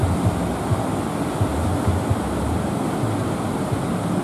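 Steady rush of sea waves and surf, with wind buffeting the microphone in low, irregular rumbles.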